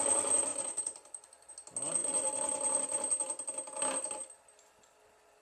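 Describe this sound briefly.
Milling machine running with an involute gear cutter taking a half-depth cut across a gear blank, a steady motor whine under the cutting noise.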